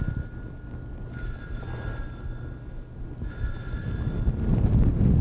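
Altar bells (Sanctus bells) rung three times, about two seconds apart, each a bright ring that fades in about a second. They mark the elevation of the consecrated host at Mass.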